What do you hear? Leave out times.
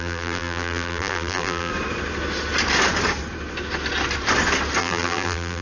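Natural-gas Peterbilt 320 automated side-loader garbage truck running while its arm works the recycling carts.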